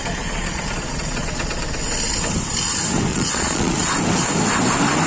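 Toyota Kijang's carbureted four-cylinder petrol engine running steadily, now running normally: its misfire and heavy shaking were cured by closing off an open PCV/vacuum line.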